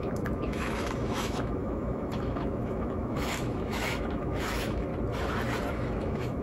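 Plastic knife sawing at food on a plate: a series of short, scratchy strokes, running from about half a second in until near the end.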